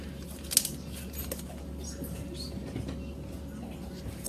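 Paper seasoning packet crinkling and rustling as it is handled and pulled at, with a sharp click a little under a second in and a short knock near the end.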